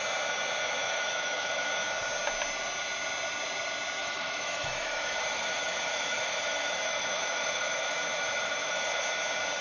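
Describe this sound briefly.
Handheld craft heat embossing tool running steadily, its fan blowing with a steady whine as it melts clear embossing powder.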